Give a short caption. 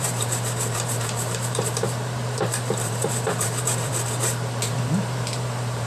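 Small brush scrubbing the circuit board of a car's engine control unit (ECU): rapid scratchy back-and-forth strokes in two long spells.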